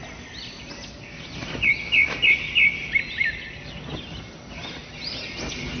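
Birds chirping and singing, with a quick run of about eight bright repeated notes about one and a half seconds in.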